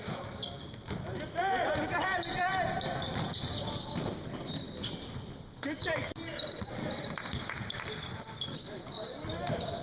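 Indoor basketball game on a hardwood court: a ball bouncing, short high sneaker squeaks, and players' voices, all echoing in a large gym. There is a run of sharp knocks about seven seconds in.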